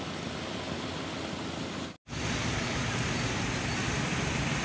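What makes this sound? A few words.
ambient noise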